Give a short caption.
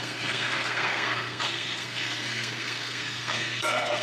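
Hard plastic toy pieces clicking and clattering on toy track.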